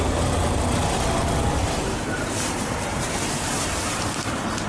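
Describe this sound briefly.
JR Shikoku 8000 series electric train moving away.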